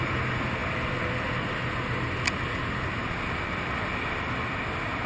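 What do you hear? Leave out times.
Steady low rumble and hiss of distant road traffic.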